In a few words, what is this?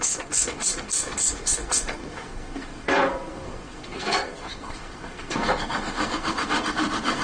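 brush scrubbing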